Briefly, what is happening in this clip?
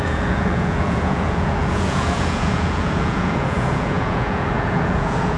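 Steady background din filling a large indoor hall, with a low rumble and a faint steady hum running through it.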